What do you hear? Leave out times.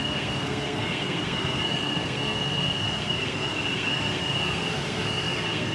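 Woodworking machinery running around a Cytek CX-8 CNC panel saw: a steady, loud drone with a constant high whine over it.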